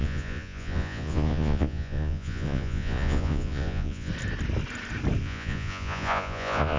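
Electric mountain bike ridden along a dirt singletrack: wind buffeting the microphone, tyres rolling over dirt and loose stones, and knocks and rattles from the bike over bumps. A louder scraping hiss comes about six seconds in.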